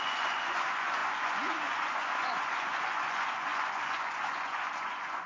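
Audience applauding in a hall, a steady clapping that eases slightly near the end.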